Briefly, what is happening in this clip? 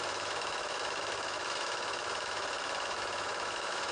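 Steady mechanical whirring and clatter of a film projector running, with no other sound; the Super 8 film itself is silent.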